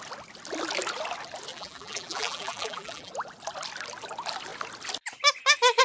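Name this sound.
buffalo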